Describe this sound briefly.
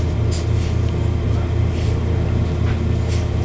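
Steady low rumble and hum inside a Southeastern commuter train carriage on the move, with faint short ticks and rattles now and then.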